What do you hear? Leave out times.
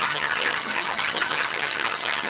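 Food cooking at a street stall: a steady, dense hissing and crackling like bubbling or sizzling.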